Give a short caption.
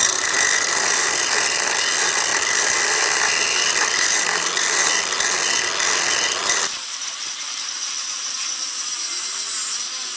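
Ryobi 18-volt cordless 4.5-inch angle grinder running steadily and grinding into a metal pipe, a high whine with the hiss of the disc on steel.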